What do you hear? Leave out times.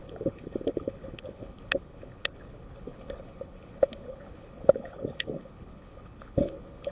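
Underwater sound picked up by a camera beneath the surface.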